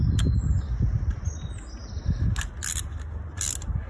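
Ratchet wrench with a spark plug socket clicking in short runs, with knocks from handling the tool, as a new spark plug is run down into the cylinder head.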